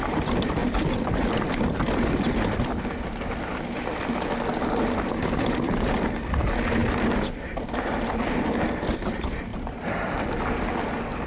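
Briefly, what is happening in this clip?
Wind buffeting the microphone and mountain-bike tyres rolling over a dirt singletrack, with the bike rattling over bumps and roots.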